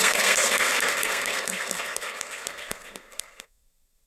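Audience applauding, with a few sharp individual claps standing out. It dies away and then cuts off abruptly about three and a half seconds in.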